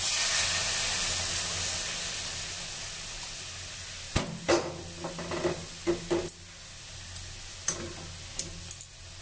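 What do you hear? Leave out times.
Water poured onto hot fried spice paste in a metal kadai hisses loudly.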